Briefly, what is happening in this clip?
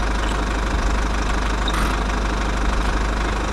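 Battery-powered toy excavator's small electric motor and plastic gearbox running steadily.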